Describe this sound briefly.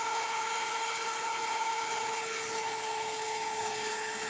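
Dremel rotary tool in a drill press stand starting up and running at a steady high whine while a very small bit drills holes through copper-clad circuit board. A few times the pitch sags slightly as the bit cuts into the board.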